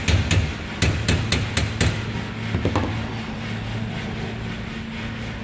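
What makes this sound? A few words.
hammer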